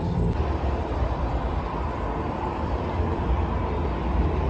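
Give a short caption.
Road traffic: a steady low rumble of cars going by, with a few light clicks from handling near the microphone.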